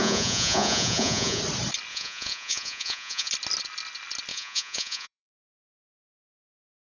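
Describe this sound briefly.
Tomato and egg sizzling in a pan while a wooden spatula stirs.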